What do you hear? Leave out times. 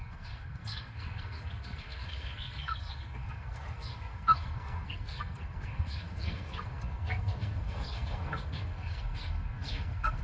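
Backyard chickens with small birds chirping in the background.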